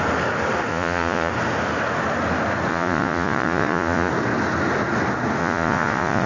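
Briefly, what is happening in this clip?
New Kamdhenu maize sheller running under load, shelling corn cobs fed in by its conveyor, with kernels pouring from the outlet: a loud, steady, dense rush of mechanical noise.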